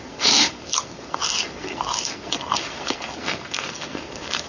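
Close-up chewing of crunchy fried food, a crinkle-cut French fry, with one louder crunch a little under half a second in and softer crackling crunches and mouth sounds after.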